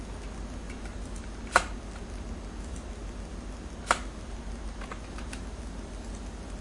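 Two sharp computer mouse clicks about two seconds apart, then a few faint ticks, over a faint steady low hum.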